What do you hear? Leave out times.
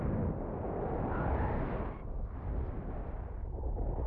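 Wind rushing and buffeting over the payload camera's microphone as the burst balloon's payload falls under its parachute.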